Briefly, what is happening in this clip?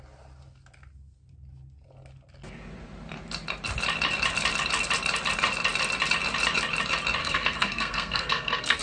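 Glass marbles rolling down a wooden wave-shaped slope track and spilling into a plastic toy dump truck's bed: a dense, rapid clatter of marbles clicking against each other and the wood.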